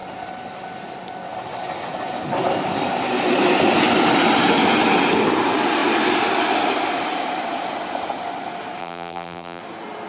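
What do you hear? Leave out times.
A train passing close by on the rails. A steady high tone and moderate rumble come first.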